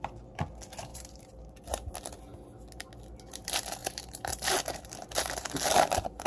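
A 2018 Topps Chrome foil card pack being torn open by hand, the foil wrapper tearing and crinkling in a dense run of crackles from about four seconds in. Before that come a few light clicks and taps as a stack of cards is handled.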